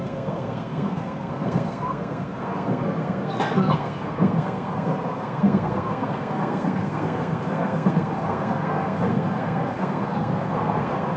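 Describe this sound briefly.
Inside a JR West 223 series 5000 subseries electric train: the traction motors whine in several tones that rise slowly in pitch as the train picks up speed, over a growing running rumble.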